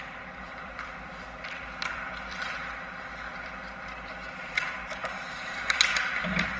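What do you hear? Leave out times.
Ice hockey play in a rink.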